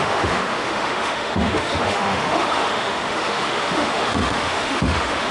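Kayak paddle strokes splashing in flowing river water, with the steady rush of the river throughout. A few sharper splashes stand out, one about one and a half seconds in and a cluster near the end.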